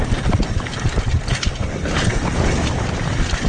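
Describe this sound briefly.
Mountain bike ridden fast down a dirt singletrack: steady wind rushing over the camera's microphone, with the bike and tyres knocking and rattling over bumps in the trail.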